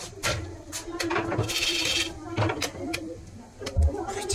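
Sporadic sharp clicks and metallic clinks from an open aluminium pressure cooker full of freshly popped popcorn, with a brief rustle about two seconds in.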